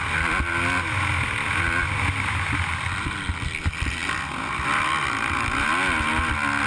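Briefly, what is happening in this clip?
The rider's own motocross dirt bike engine, close up, revving up and down again and again as the throttle opens and closes through the corners and over the jumps, with a steady rush of wind noise.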